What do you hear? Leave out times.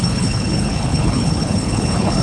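Steady low rumbling background noise with thin, constant high-pitched tones above it.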